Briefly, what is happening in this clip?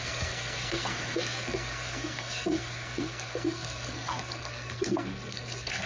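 Shrimp cooking in melted butter in a pan, a steady sizzle with scattered small pops and ticks.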